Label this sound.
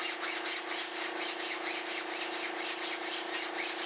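sanding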